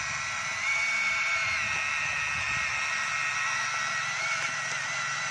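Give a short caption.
Huina radio-controlled excavator's small electric motors whining as the arm, bucket and tracks work, the pitch rising and falling in short spurts with a few sharp knocks between.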